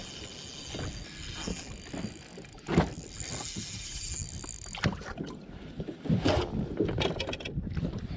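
A spinning reel is cranked against steady wind and water noise. From about four and a half seconds in comes a run of knocks and handling rustles as a hooked smallmouth bass is brought aboard the bass boat.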